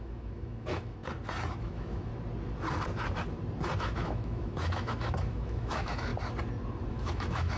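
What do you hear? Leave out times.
Chef's knife cutting an eggplant into cubes on a wooden cutting board.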